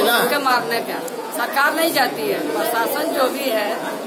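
Speech: a woman speaking Hindi, with chatter from people around her.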